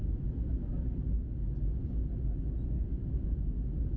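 Steady low rumble of a vehicle in motion, unchanging throughout.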